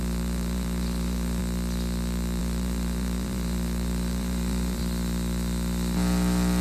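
Steady electrical mains hum and buzz on a wired microphone's line, a stack of even tones that steps up louder about six seconds in: interference on the audio feed.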